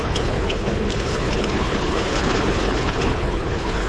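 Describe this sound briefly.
Steady wind and road rumble on a bicycle-mounted action camera's microphone while riding through city streets, with scattered short rattles and clicks from the bike and passing traffic.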